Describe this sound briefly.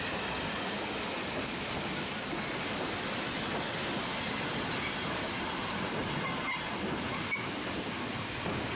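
Industrial saddle-tank steam locomotive hauling its train past at low speed.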